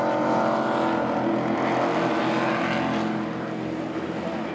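Pro Truck race trucks' engines running at racing speed as a pack goes by, several engine notes overlapping. The sound eases a little after about three seconds.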